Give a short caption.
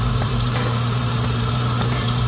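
Bathroom tap left running: a steady, unbroken rush of water with a low hum beneath it.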